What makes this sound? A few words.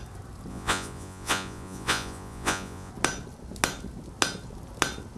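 hammer on anvil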